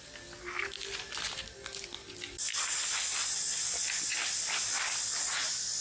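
Steady high-pitched drone of insects in the forest canopy, starting abruptly about two and a half seconds in, with irregular sharp crackles and clicks over it; before that, only faint scattered clicks.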